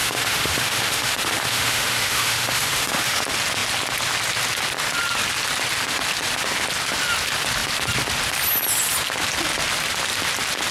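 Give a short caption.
Heavy rain falling on tree foliage.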